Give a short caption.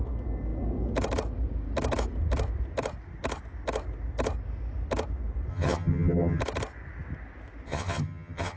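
Canon 7D DSLR shutter firing again and again, loud and close because the recording phone is mounted on the camera.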